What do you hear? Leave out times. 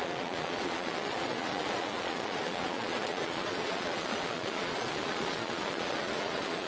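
A steady, even rushing noise like running water, unchanged throughout.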